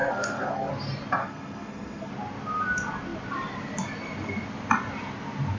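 Computer mouse clicks, two sharp ones about a second and a half and four and a half seconds in, over a steady low hum of room noise.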